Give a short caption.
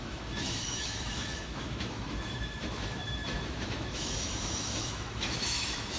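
Covered hopper cars of a CSX grain train rolling over a steel girder viaduct: a steady heavy rumble, with high-pitched wheel squeal rising over it in three spells.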